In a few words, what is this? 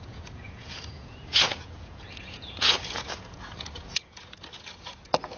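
ferro rod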